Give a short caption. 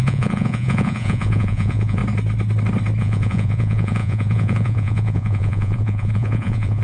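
Roller coaster train being hauled up the chain lift hill.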